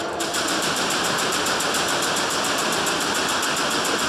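Rapid, even mechanical clatter of about nine beats a second, growing louder about half a second in.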